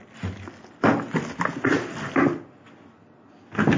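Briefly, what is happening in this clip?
Clear plastic wrapping crinkling and rustling, with cardboard scuffs and dull thumps of hard plastic parts, as a boxed canister vacuum cleaner, its hose and floor nozzle are handled and unpacked. The noises come in irregular bursts with short quiet gaps.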